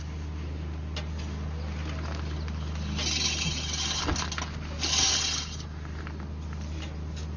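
Metal engine oil dipstick handled and wiped with a cloth rag, making two scraping swishes about two and a half and four and a half seconds in, over a steady low hum.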